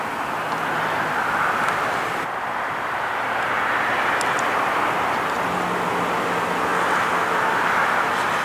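Jet engines of a Southwest Boeing 737-700, twin CFM56-7B turbofans, running on the airfield: a steady rushing hum with a faint low drone underneath.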